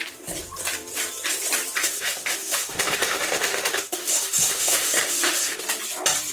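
Wire balloon whisk beating cream cheese and sugar in a stainless steel bowl: fast, rhythmic clinking and scraping of the wires against the metal, growing louder about halfway through, with a few sharper knocks near the end.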